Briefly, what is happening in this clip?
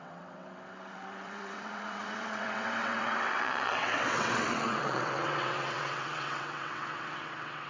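A motor vehicle passes on the highway.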